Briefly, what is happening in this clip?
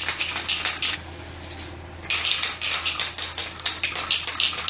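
Aerosol can of satin black trim and bumper paint spraying in two spells of quick, pulsing hisses.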